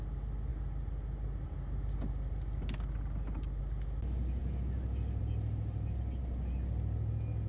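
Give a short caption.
A car cabin's steady low road and engine rumble while driving on snowy roads.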